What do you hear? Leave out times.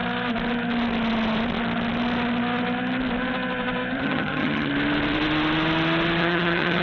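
Racing motorcycle engine running hard at high revs, heard from on board over heavy wind rush.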